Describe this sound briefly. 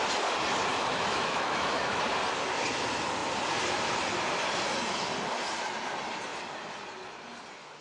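Electric ÖBB train passing close at speed.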